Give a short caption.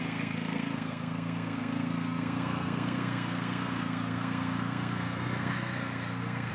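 ATV (quad) engine running steadily at an even pitch, with no revving.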